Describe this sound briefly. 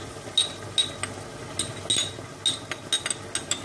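A spoon stirring and clinking repeatedly against a container.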